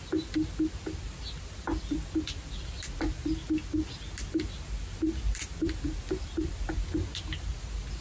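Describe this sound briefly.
Lemon juice glugging out of an upside-down plastic bottle into a gallon water bottle: faint, irregular glugs in quick runs, with occasional small clicks.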